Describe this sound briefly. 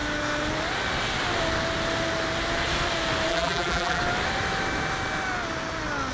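Multiplex FunJet RC jet heard from on board in fast flight: its electric motor and pusher propeller whine, the pitch stepping up and down with throttle changes, over a steady rush of wind on the microphone.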